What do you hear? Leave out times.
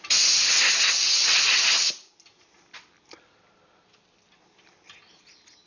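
Compressed-air blow gun blasting air over small plated parts on a wire hook to dry them.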